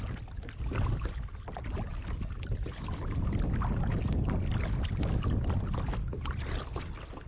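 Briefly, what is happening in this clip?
Double-bladed kayak paddle strokes, the blades dipping and splashing in the water one side after the other. A heavy low rumble of wind on the microphone is the loudest sound throughout.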